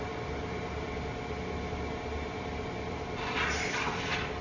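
Steady room hum with a few faint fixed whining tones, like a running household appliance. A short rustle of handling comes twice, about three and a half seconds in.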